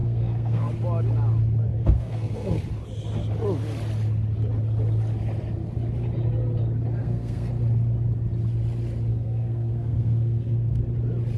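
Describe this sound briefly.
Outboard motor driving a wooden canoe across choppy sea: a steady low drone that holds its pitch, with water splashing along the hull.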